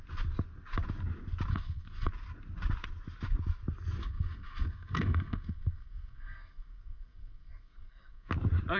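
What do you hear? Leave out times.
Snowboard sliding along a packed snow traverse: a steady scraping hiss of the board on snow with wind rumbling on the microphone.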